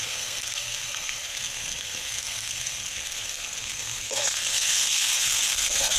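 Onions, ginger-garlic-chilli paste and freshly added chopped tomato sizzling in hot oil in a metal kadai. The sizzle grows louder about four seconds in, when the metal spatula starts stirring, with a few sharp clicks of the spatula against the pan.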